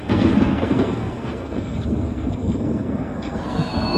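A deep, rolling rumble like thunder, surging about a quarter second in and rumbling on.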